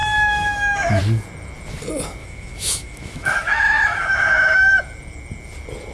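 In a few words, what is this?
rooster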